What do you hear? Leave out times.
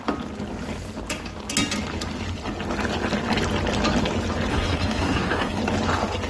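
Chicken curry boiling in a gravy in an aluminium kadai, a steady bubbling, stirred with a wooden spatula.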